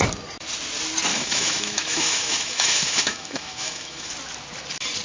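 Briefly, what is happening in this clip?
A large kitchen knife chopping on a wooden cutting board, slicing lemongrass and green chilies.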